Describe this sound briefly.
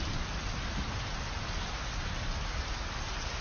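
Thunderstorm: steady heavy rain with thunder rumbling low underneath.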